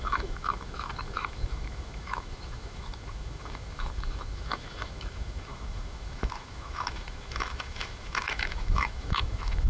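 A puppy chewing and biting raw vegetable stalks, giving irregular wet crunches that come thickest near the end. A louder low rumble comes in over the last second.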